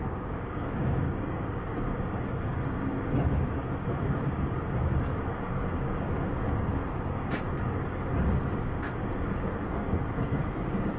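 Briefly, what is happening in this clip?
Tram running on its rails, heard from the driver's cab, with the electric traction drive whining and rising in pitch as it picks up speed.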